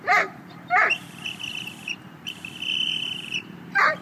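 A dog barking: two barks in the first second, a pause of about three seconds, then two more barks near the end.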